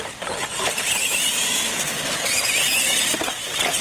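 Radio-controlled monster trucks running flat out, their motors and gears whining high, the pitch wavering up and down with the throttle, with a few knocks along the way.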